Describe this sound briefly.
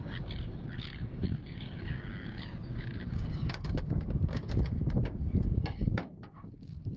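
Metal chain clinking and rattling in quick irregular clicks as it is hauled over the side into an aluminium boat, with birds calling in the background.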